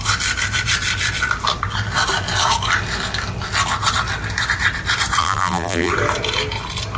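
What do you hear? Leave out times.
Teeth being brushed with a toothbrush.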